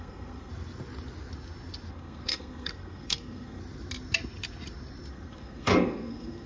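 Metal tongs and utensils clicking and clacking at a gas grill: a scatter of sharp clicks, then one loud clank with a brief ring near the end.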